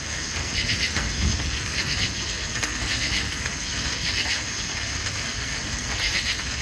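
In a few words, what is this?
cricket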